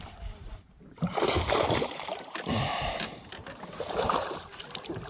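Hooked largemouth bass splashing at the water's surface beside the boat as it is landed, in several bursts, the loudest about one and a half seconds in.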